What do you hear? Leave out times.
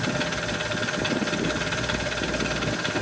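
Milling machine running with its spindle turning an edge finder held against the workpiece edge: a steady mechanical hum.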